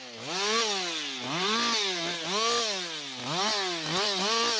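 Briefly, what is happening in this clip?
Husqvarna 560 XP two-stroke chainsaw cutting through spruce logs.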